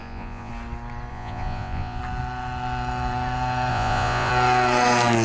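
Giant-scale RC Piper Cub's converted chainsaw engine, a two-stroke, running at flying speed on a low pass. It grows steadily louder as the plane approaches, then drops sharply in pitch as it passes overhead near the end.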